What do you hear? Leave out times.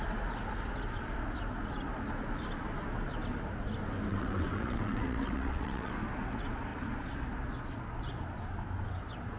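Street ambience: a steady low traffic rumble, with a small bird chirping over and over.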